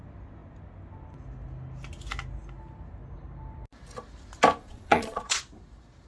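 Metal supercapacitor cans handled on a workbench, clacking against each other and the wood: four or five sharp clacks in quick succession in the second half, after a couple of faint handling clicks over low room hum.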